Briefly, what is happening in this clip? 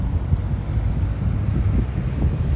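Wind buffeting a small handheld camera's microphone during a run, a loud, uneven low rumble, over the hiss of traffic on a wet road.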